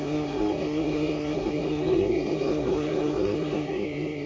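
A motor running steadily at constant speed: a loud, even hum with a clear pitch that starts abruptly and eases slightly in level over the last couple of seconds.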